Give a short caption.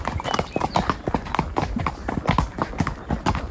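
Ridden horses' hooves clopping on a dirt trail: a quick, uneven run of hoofbeats.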